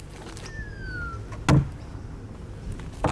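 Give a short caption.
Knocks and thumps from a freestanding door frame being handled.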